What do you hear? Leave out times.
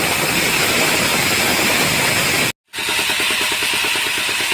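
Sawmill band saw blade cutting through a mahogany log: a loud, steady hiss.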